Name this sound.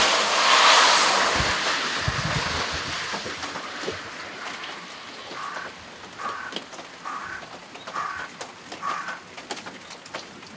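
rain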